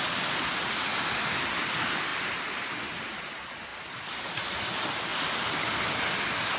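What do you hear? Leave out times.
Small Mediterranean waves washing onto the shore.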